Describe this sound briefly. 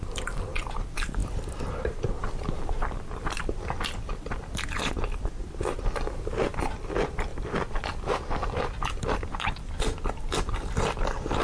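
Close-miked eating by hand: chewing and lip smacking with many crisp crunches, and fingers mixing rice and curry on a plate.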